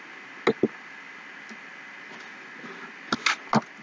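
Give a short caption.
Computer mouse clicking: a pair of clicks, a single click, another pair.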